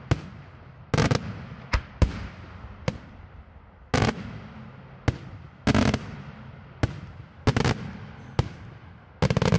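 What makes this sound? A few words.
fireworks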